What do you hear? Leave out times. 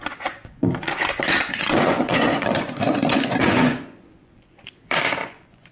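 Metal hand tools (adjustable wrench, screwdriver, pliers) clinking, knocking and scraping against the metal parts of a vacuum cleaner motor as it is taken apart. Scattered clicks are heard.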